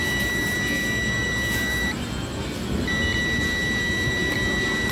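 UNI-T clamp meter's continuity tester beeping as its probes touch points on the air conditioner's circuit board: two long steady high beeps of about two seconds each, a second apart, showing the points are connected.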